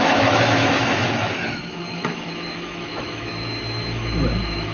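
Bosch PBD 40 drill press driving a hole saw through particleboard: a loud grinding cut that eases off about two seconds in, leaving the steady whine of the gear-driven machine running.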